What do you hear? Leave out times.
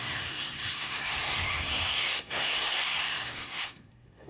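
Sandpaper rubbed by hand over the wood of a wooden salad bowl, sanding off the old varnish.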